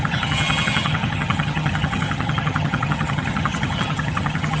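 A motor running steadily with a rapid, even pulse. A short high-pitched call sounds about half a second in.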